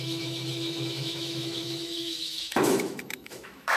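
The last held drone chord of the performance sounds steadily and then stops. About three seconds in comes a sudden loud knock with a short ringing decay, a few scattered clicks, and a second loud burst just as the sound cuts off abruptly.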